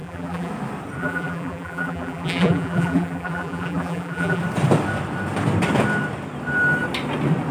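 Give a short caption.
Caterpillar wheel loader's diesel engine running while oil palm fruit bunches are dumped into a trailer.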